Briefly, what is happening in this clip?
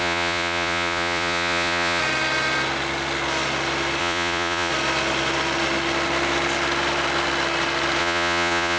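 Kioti CS2210 compact tractor's three-cylinder diesel engine running steadily at working speed, driving a PTO snowblower that is throwing snow.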